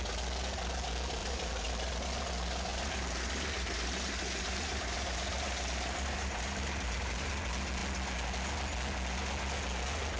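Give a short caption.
Jet boat's 460 big-block V8, bored out to 473 cubic inches and fed by a fresh Holley 650 four-barrel carburettor, running loud and steady at idle.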